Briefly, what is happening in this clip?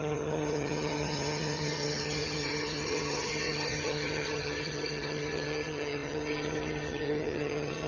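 A CNC wood lathe running, spinning a wooden workpiece against its bristle sanding brush: a steady machine hum with a held whine.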